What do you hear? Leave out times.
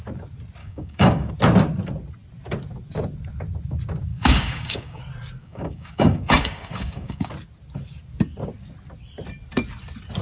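Firewood rounds thudding into a pickup's bed and a splitting axe striking and splitting rounds of wood.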